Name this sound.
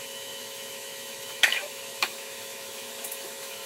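ratchet wrench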